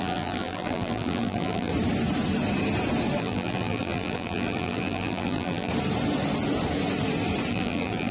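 Squeeze riveting machine's power unit running with a steady hum and hiss while idling between strokes.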